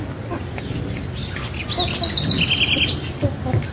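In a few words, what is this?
bird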